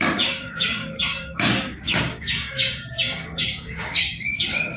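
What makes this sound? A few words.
bird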